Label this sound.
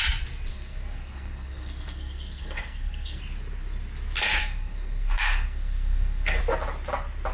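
rifle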